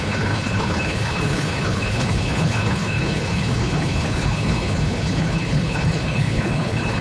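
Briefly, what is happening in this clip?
Freight train of tank cars and covered hoppers rolling past: a steady rumble and rattle of steel wheels on the rails, with a thin high ringing tone running over it.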